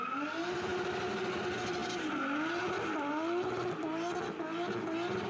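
Car tyres squealing in one long pitched squeal that sets in suddenly, holds for about two seconds, then wavers, its pitch dipping and recovering several times.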